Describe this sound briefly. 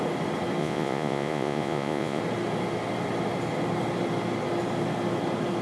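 Rubber-tyred airport people mover heard from inside the car, running slowly on its concrete guideway as it pulls into the station: a steady rumble with a constant hum.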